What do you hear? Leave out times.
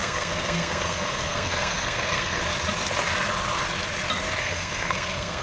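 Spiced raw beef being stirred and mixed in a pot.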